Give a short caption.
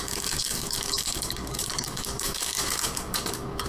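Foil trading-card booster pack wrapper crinkling and tearing as it is pulled open by hand: a run of irregular crinkles and crackles.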